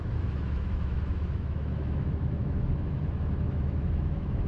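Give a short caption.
Vehicles driving slowly on a road: a steady low engine and road rumble, heard from inside the cab of the following vehicle.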